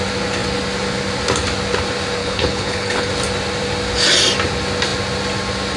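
Steady hum of a hot-air rework station's blower, with a few faint clicks of tools on the board and a short hiss about three and a half seconds in.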